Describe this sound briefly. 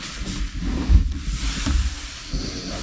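Handling noise from a Tikka T3x TAC A1 bolt-action rifle on its bipod: irregular sharp clicks and knocks of its stock, grip and action being worked and adjusted, amid rustling and shuffling.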